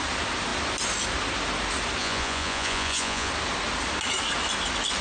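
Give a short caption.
A knife clicking and tapping against a plate as a cake is cut: about a dozen short, sharp clicks, some in quick little clusters, over a steady background hiss.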